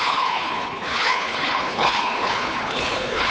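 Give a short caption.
Cheerleading squad shouting a cheer in unison, with the crowd yelling along.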